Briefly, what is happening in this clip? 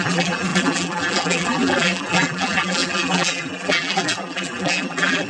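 Locomotive 1000 nut cracker de-husking tropical almonds: a dense, irregular clatter of hard nuts knocking and cracking as the cone works them down in the cracking chamber.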